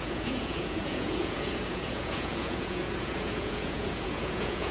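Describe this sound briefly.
Industrial butted-seam sewing machine stitching two fabric edges together edge to edge.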